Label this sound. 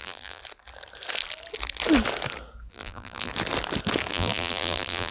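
candy wrapper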